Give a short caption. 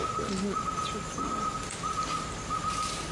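Rhythmic chirping of forest wildlife.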